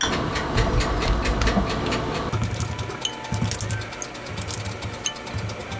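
Light, irregular taps and soft clicks of wet fingers patting water onto rolled salt-bread dough pieces on parchment paper.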